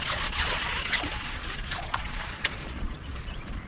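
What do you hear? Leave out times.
Water sloshing and splashing around a small fibreglass boat, with a few sharp clicks.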